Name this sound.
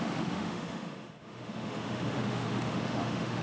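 ambient noise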